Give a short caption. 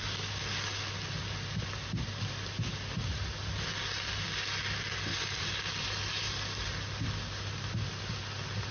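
Cherry tomatoes, garlic and onion frying beside ribeye steaks in a stainless-steel Saladmaster skillet, with a steady sizzle that swells and fades as a silicone spatula stirs them, scraping and tapping lightly against the pan.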